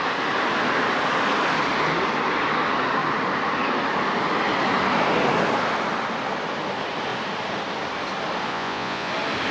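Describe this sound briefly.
Road noise from a car passing close by.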